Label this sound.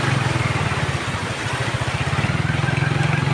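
motorcycle engine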